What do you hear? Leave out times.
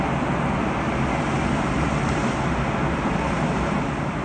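Airliner cabin in flight: steady, loud engine and airflow noise.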